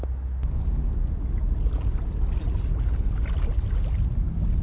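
Wind buffeting the microphone: a loud, low, fluttering rumble, with a few faint clicks over it.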